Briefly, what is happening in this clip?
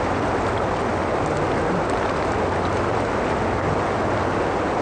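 Steady rush of river current, an even wash of moving water.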